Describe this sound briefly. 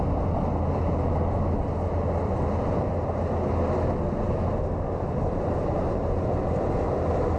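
Shantui crawler bulldozers running steadily under load as they push earth: a loud, unbroken rumble of diesel engines and rolling steel tracks.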